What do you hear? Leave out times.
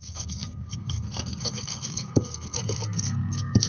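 Stone pestle crushing and grinding chillies, shallots and garlic in a stone mortar (Indonesian cobek and ulekan): steady rough scraping of stone on stone, with scattered short knocks.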